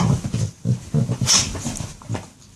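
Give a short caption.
Pit bull–type dog growling in rough bursts during a play-fight with a cat, with scuffling against the bedding.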